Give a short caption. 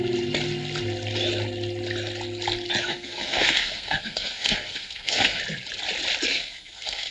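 Water splashing and sloshing as two people wade and scramble out of a river onto the bank.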